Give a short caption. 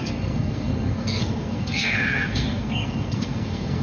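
A starling calling repeatedly.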